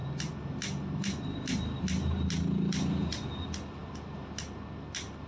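Hairdressing scissors snipping hair in a steady run of crisp snips, about two a second, that stops shortly before the end. A low background hum swells under the snips in the middle.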